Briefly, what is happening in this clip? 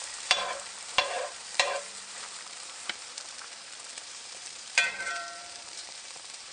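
Eggs and onions sizzling in hot oil in a cast-iron skillet, a steady hiss, with repeated sharp clicks and scrapes of a metal spatula against the pan as the eggs are turned and lifted.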